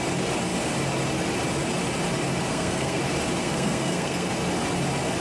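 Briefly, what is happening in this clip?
Giddings & Lewis 84 CNC vertical turning lathe running with its bare table turning and no cutting. It makes a steady, even mechanical drone with a low hum underneath and does not change.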